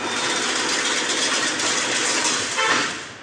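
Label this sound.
wire mesh machine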